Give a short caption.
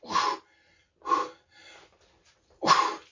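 A man's hard, forceful breaths of effort during a set of incline dumbbell flies.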